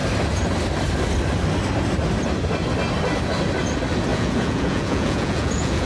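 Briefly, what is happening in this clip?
Cars of a mixed manifest freight train rolling past close by, with a steady rumble and rattle of steel wheels on rail.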